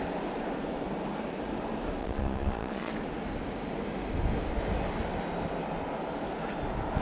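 Wind rushing over the microphone of a moving e-bike rider, with steady rolling road noise. Stronger gusts buffet the microphone about halfway through and, hardest, near the end.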